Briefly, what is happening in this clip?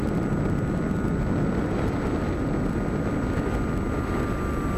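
Radio-controlled model floatplane in flight, heard from a camera mounted on the plane: its motor and propeller run at steady high power as a whine that shifts slightly in pitch now and then. Heavy wind rush over the airframe and microphone runs under it.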